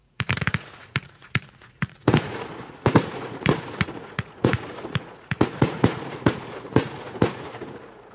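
The 'Hybrid', a 30 mm F3 firework, firing: a few smaller pops, then about a dozen loud, sharp bangs over some five seconds, and a short crackling flurry near the end.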